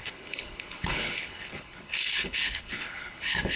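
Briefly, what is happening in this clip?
Kitchen knife cutting raw meat on a wooden chopping block, with a few sharp knocks of the blade striking the wood and quiet slicing and scraping between them.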